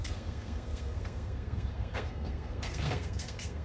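Someone rummaging for small tools out of sight: a few scattered clicks and rattles, bunched near the end, over a steady low background hum.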